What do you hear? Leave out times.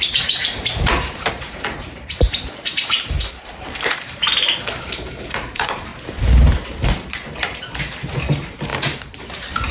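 Red factor canaries chirping now and then in a cage, with many small clicks as they peck at seed, and a few soft thumps.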